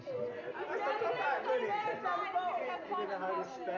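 Several people talking over one another around a table: indistinct, overlapping conversation with no single voice clear.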